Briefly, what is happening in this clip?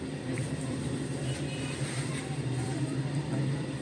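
A steady low hum runs throughout, with a few faint scrapes and clicks from a silicone spatula stirring sugar and water in a nonstick pan as the sugar melts.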